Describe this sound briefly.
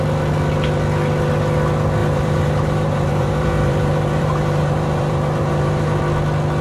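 Quick Mill Rubino espresso machine's vibratory pump humming steadily while it pulls an espresso shot.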